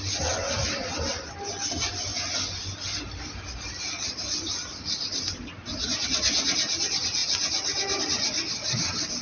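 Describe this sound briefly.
Hand scrubbing on the glass panel of a commercial oven door.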